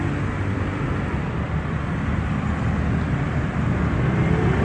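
Steady low rumble of street traffic, with no distinct sounds standing out.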